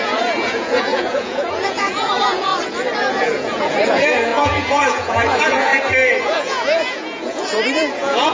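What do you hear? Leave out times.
Speech throughout: several voices talking, with no other sound standing out.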